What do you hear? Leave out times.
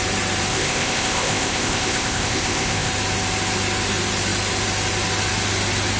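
Steady running noise of a 165 kW back-pressure steam turbine and generator set: an even hiss over a strong low hum, with two faint steady higher tones.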